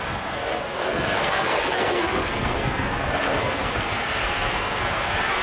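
Surf washing and breaking around the camera at water level, a wave swelling loudest about one and a half seconds in and another near the end.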